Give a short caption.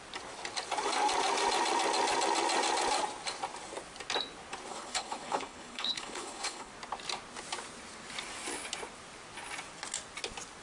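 Baby Lock Grace sewing machine stitching binding onto a quilt.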